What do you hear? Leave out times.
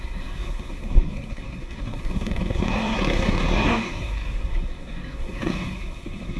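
Dirt bike engine running under the rider, its pitch rising and falling in several surges as the throttle is opened and closed.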